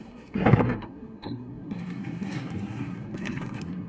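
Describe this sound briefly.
Kitchen cooking sounds.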